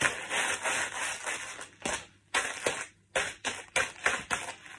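Crisps crunching and crackling underfoot as flat ballet pumps stamp and grind them into the floor: a quick, irregular run of sharp crunches with a couple of short pauses.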